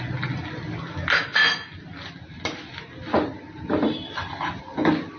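Spatula stirring a thick mixture of boiled peas in a frying pan, knocking and scraping against the pan several times. Two sharper clinks come about a second in.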